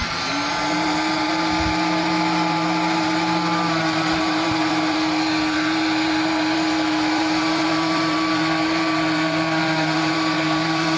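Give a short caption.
Electric oscillating cast saw with a dust-extraction vacuum, cutting a fiberglass leg cast open.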